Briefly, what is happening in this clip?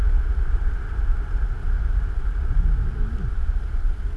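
Steady low wind rumble buffeting the camera microphone as air rushes past during descent under an open ram-air parachute canopy.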